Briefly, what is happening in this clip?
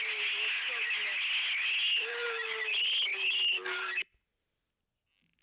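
Loud, harsh voice-like sounds in four bursts.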